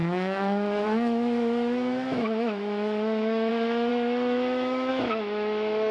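Rally car engine passing close by, its pitch dropping as it goes past, then pulling away with the pitch climbing slowly through the gears, with sharp upshifts about two and four and a half seconds in.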